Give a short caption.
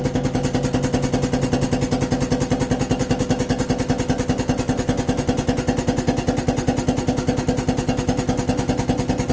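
Pneumatic lift drive of an ATEX drum tipper running steadily under air power with a fast, even pulsing, raising a full drum on its carriage.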